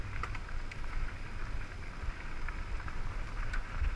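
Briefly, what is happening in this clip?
Mountain bike rolling down a rough dirt singletrack: a steady low rumble with frequent jolts and rattles from the bike, and wind buffeting the microphone.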